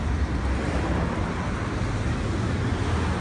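Street traffic: cars driving past on the road, a steady rumble of roadway noise.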